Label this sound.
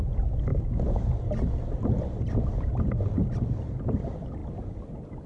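kayak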